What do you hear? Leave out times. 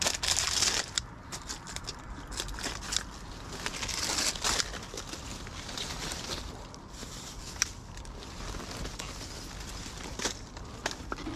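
Branches, dry leaves and plastic litter rustling, crackling and crinkling as litter is pulled out from under dense bushes by a gloved hand, with many small snaps and crackles.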